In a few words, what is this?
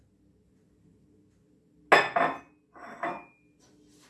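dishes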